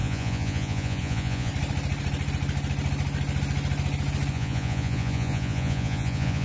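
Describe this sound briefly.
Sawmill's engine running steadily at a constant speed, with an even hum and no change in pitch.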